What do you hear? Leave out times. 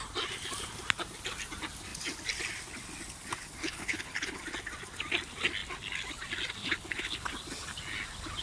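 A large flock of mallards quacking and calling, with many short overlapping calls.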